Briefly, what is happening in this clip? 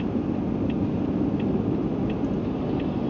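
Steady road and engine noise inside a car's cabin while driving on a highway.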